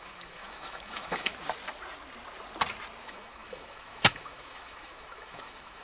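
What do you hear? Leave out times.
A hatchet chopping into a bamboo pole.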